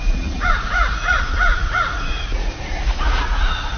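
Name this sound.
crow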